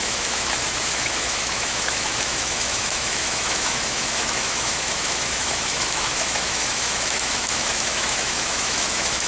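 A steady hiss with faint scattered ticks, like rain falling on a surface.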